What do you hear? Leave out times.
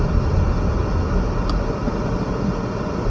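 Car driving along the road: engine and tyre noise make a steady low rumble that barely changes in level.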